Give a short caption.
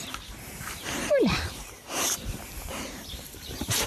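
A woman's voice cooing and laughing at a dog, in short drawn-out falling calls ("oula"), with a couple of brief rustles from close handling as she pets it.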